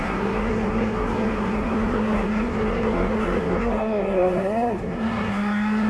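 ATV engine running steadily under the rider at speed. The engine note dips briefly about four and a half seconds in, then settles and pulls steadily again. Just before the dip, a short wavering voice-like sound rises over it.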